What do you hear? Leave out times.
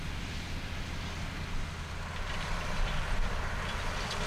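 New Holland T9.560 tractor's six-cylinder diesel engine running steadily under load while pulling a disc harrow through stubble.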